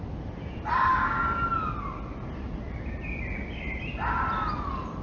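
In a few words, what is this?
fox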